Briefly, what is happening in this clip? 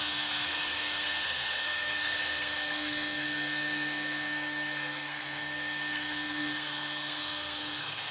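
3 kW spindle of a CNC router running its bit through MDF.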